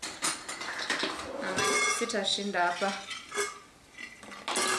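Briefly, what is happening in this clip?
Hard clinks and knocks from a vacuum flask and a tumbler being handled, with ice cubes clattering inside the flask as it is tipped to pour out its cold water.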